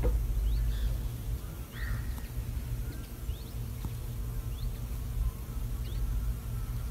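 A faint, low, steady hum with a thin steady whine above it from the yacht's electric drive motoring slowly. Over it come short, high, rising bird chirps, about one a second.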